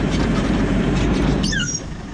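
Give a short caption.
JCB 4CX backhoe loader's four-cylinder diesel engine running steadily under load while the backhoe hydraulics work the bucket through gravel.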